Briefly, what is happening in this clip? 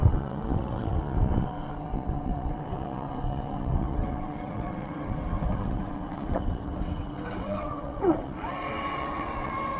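Radio-controlled model powerboats racing, their motors running at a steady high pitch.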